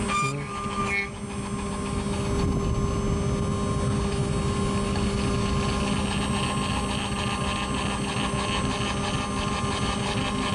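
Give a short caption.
Engraving machine's spindle motor running steadily while its fine bit cuts into a metal plate.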